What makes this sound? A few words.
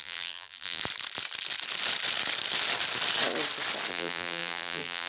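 plastic bag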